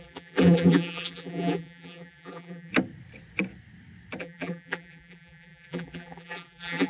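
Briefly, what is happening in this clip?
Clinks, clicks and knocks of hand tools and parts being handled in a Jeep engine bay.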